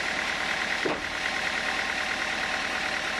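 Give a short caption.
Sawmill machinery running steadily with a high whine, broken by a few sharp knocks as teak slabs and logs are handled on the carriage.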